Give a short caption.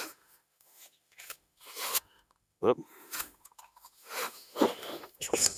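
Blue painter's tape being pulled off the roll and wrapped around a body-armor panel on a plastic water jug: short, irregular tearing and crinkling sounds, with plastic rustling.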